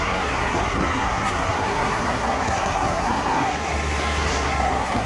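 Steady city street traffic noise, with a deeper low rumble coming in about three and a half seconds in.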